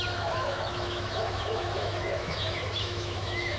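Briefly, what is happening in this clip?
Roosters crowing.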